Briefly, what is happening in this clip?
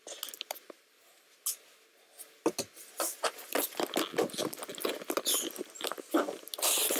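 Irregular clicks, knocks and rustling.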